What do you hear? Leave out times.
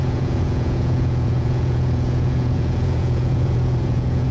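Piper PA-28 Arrow's piston engine and propeller droning steadily in flight, heard inside the cabin, with a strong low hum and a rushing noise over it.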